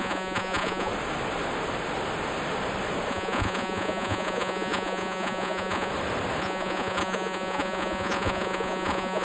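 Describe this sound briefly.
Waterfalls cascading over rocks into pools: a steady, loud rush of water.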